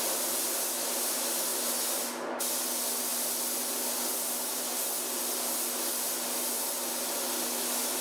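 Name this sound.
spray gun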